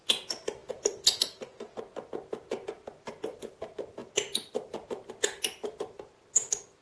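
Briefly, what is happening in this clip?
TV decoder audio glitching: the broadcast sound is broken into short, granulated fragments with a stuttering, delay-like repeat.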